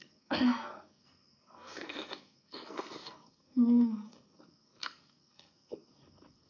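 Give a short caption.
A person chewing food close to the microphone, with wet mouth noises and small clicks.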